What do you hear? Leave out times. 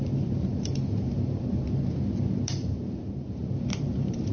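Scattered sharp metallic clicks and ticks from needle-nose pliers and a steel AR magazine spring knocking against a plastic Magpul anti-tilt follower as the spring's end is worked into the follower.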